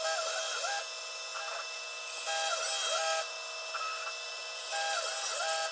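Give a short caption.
DIY CNC router cutting oak: the spindle runs steadily at about 10,000 rpm with a 1/8-inch four-flute carbide end mill.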